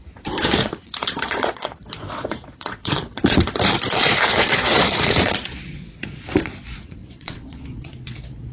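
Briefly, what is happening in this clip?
Clear plastic packaging bag crinkling and rustling as a novelty AirPods case is pulled out of it by hand, in two long stretches with a pause between.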